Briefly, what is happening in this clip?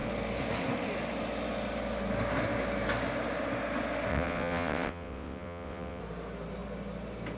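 Kato excavator's diesel engine running steadily at close range.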